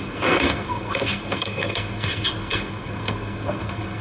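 Scattered light clicks and taps of hands working on a laptop's screen lid, its panel and small corner screws being handled, with the loudest tap about half a second in.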